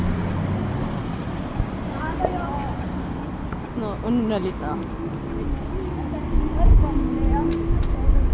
Kids talking. Recorded during the workshop Urban/Sound/Interfaces
Aarhus, Denmark, 24 September 2010